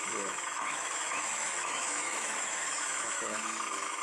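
Orion electric circular saw with a Makita 40-tooth blade running free at full speed with no load, a steady high-pitched whine: a test spin of the newly fitted blade.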